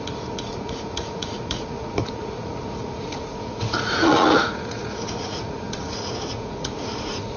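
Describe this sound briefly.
Metal palette knife mixing oil paint on a hard palette: faint scraping with scattered light clicks of the blade against the surface.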